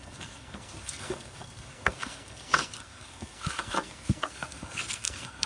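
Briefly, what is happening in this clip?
Greenhouse plastic sheeting rustling and crinkling as it is pulled and handled, with scattered sharp clicks and knocks from the snap clips and frame.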